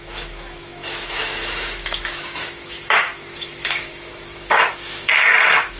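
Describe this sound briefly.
Clear plastic BlenderBottle GoStak storage containers being handled and fitted together.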